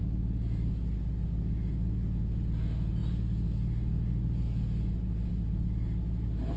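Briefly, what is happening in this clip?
A Jeep Wrangler JK's 3.8-litre V6 idling steadily, heard from inside the cab.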